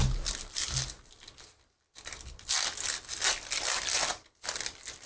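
Foil wrapper of a Panini Phoenix football card pack crinkling and tearing as it is ripped open by hand, in several bursts, the longest from about one and a half seconds in.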